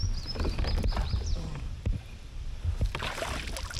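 Fishing reel being cranked while a hooked small bass is played and then splashes as it is swung out of the water, with clicks and knocks of the rod and reel against the kayak. A burst of splashing comes about three seconds in, and a sharp knock just before the end.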